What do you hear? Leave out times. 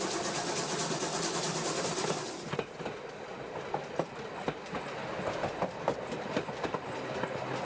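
Wheels of a narrow-gauge goods wagon rolling downhill on the rails, heard close up from beneath the wagon: a steady rumble with rapid, irregular clicks and knocks from wheels and rail joints.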